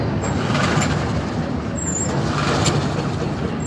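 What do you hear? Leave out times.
Walk-behind lawnmower being pull-started again and again without the engine catching: repeated rasping pulls of the recoil starter over a low rumble.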